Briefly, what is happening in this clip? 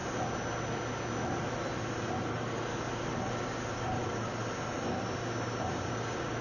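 Okuma & Howa Millac 561VA CNC vertical machining center running a program.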